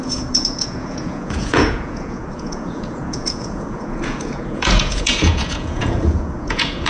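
Small metal propeller-hub parts clicking and clinking as bolts and hardware are handled, with a sharper knock about one and a half seconds in and a cluster of knocks and taps around four and a half to five and a half seconds in.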